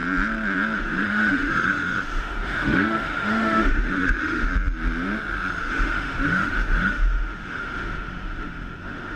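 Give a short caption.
KTM motocross bike engine running hard, its pitch rising and dropping again and again as the throttle opens and closes, with wind rushing over the microphone.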